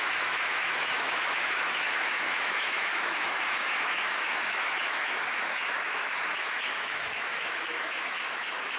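Audience applauding, a steady dense clapping that eases slightly near the end.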